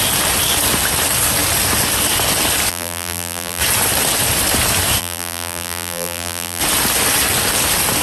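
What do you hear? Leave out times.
Steady rain falling on leafy plants.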